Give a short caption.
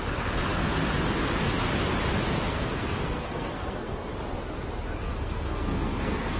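Sea surf breaking and washing up a pebble beach.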